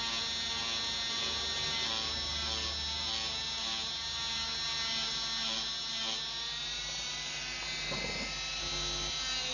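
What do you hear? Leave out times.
Handheld rotary tool spinning a small sandpaper flap on a nail mandrel, sanding the inside of an aluminium motorcycle cylinder head's exhaust port for the final smoothing after porting.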